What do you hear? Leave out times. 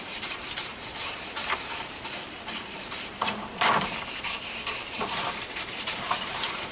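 Bristle scrubbing brush buffing black-leaded wooden organ slides: a steady brushing rub over the wood. A few louder knocks break in.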